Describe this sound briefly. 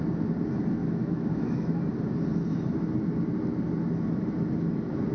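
Steady cabin noise inside an Airbus A330-200 in the climb after takeoff: the drone of its jet engines and rushing air, with a constant low hum.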